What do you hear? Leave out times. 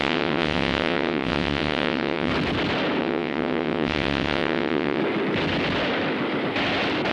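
Battle sound.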